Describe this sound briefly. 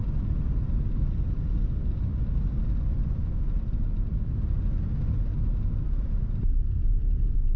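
Airbus A380 cabin noise during takeoff and initial climb: a loud, steady low rumble of the jet engines and rushing air, heard from inside the upper-deck cabin.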